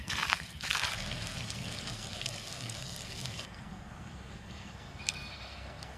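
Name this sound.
food mixing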